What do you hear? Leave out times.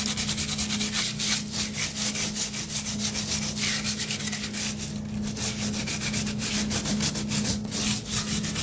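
Hand sanding with a folded piece of sandpaper: rapid back-and-forth rubbing strokes along the repair groove of a polyethylene kayak hull, scuffing the surface so the next epoxy coat will bond. The strokes stop briefly a few times.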